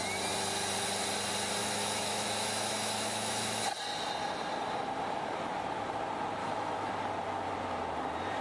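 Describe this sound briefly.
Audi A3 engine running at road speed, heard from a camera on the bonnet, with a steady rush of road and wind noise. Its note steps in pitch a few times, and a high whine rises in pitch several times.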